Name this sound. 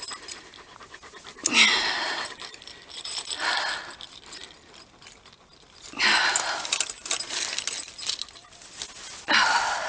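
heavy breathing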